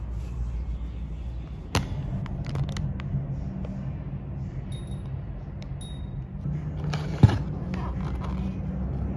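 Plastic packaging crinkling and rustling as wrapped items are handled and lifted out of a cardboard box, with a sharp click about one and a half seconds in and another about three-quarters through, over a low steady hum.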